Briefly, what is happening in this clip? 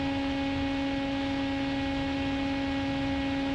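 TBS Caipirinha 2 flying wing's electric pusher motor and propeller holding a steady drone at cruise throttle, heard from the on-board camera with a hiss of wind over it.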